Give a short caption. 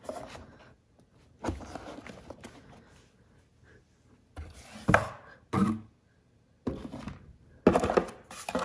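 Cardboard shipping box being handled by hand: flaps folded back and rustled, and a boxed item slid out and set down, with irregular scrapes and dull knocks that come and go.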